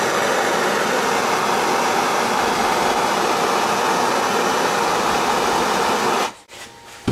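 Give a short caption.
Handheld gas torch burning with a steady, loud hiss.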